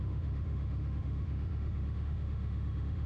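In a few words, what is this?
motorcycle engine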